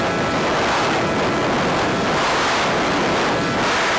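Loud, overloaded rush of wind and propeller noise from an RC plane in flight, picked up by a recorder taped to the airframe, with a faint steady motor whine underneath. The rush swells and eases slightly as the plane manoeuvres.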